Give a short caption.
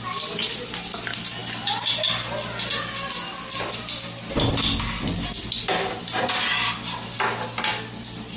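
Metal spatula scraping and clinking against a frying pan while fried patties are lifted out of hot oil, over the steady sizzle of the frying oil.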